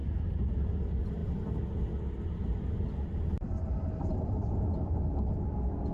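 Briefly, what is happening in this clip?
Loud wind and road noise of a car moving at highway speed, with a heavy low rumble.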